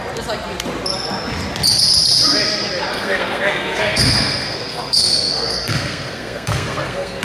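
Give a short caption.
Basketball shoes squeaking on a hardwood gym floor in several short, high squeaks.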